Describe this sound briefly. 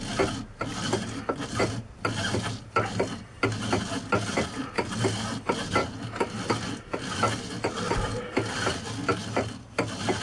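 A cast hand-wheel hub being tapped by hand on a lathe, the chuck turned in short strokes against the tap.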